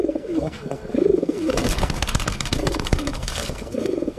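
White fantail pigeons cooing over and over in low, warbling calls. From about two seconds in, for a second and a half, a rapid flurry of wing flapping sounds over the cooing.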